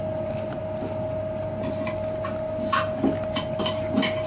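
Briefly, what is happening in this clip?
Scattered clicks and light clinks of a plate being handled while eating by hand.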